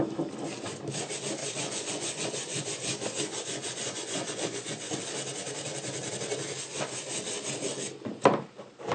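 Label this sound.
screwdriver scraping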